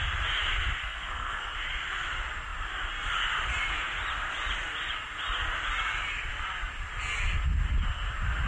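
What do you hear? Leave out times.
A rook colony cawing in a dense, continuous chorus of many overlapping calls.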